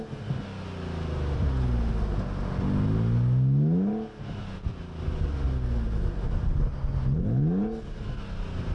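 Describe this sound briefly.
Ford Bronco Raptor's twin-turbo V6 through an AWE SwitchPath 3-inch catback exhaust with an X-pipe and no resonators, revved again and again.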